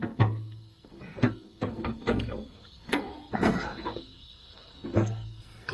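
Junk being pushed and handled in a golf cart's metal rear cargo bed: scattered knocks, scrapes and rustling.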